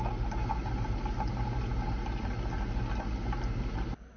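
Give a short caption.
Single-serve coffee maker brewing: its pump hums steadily while coffee streams into a stainless steel mug.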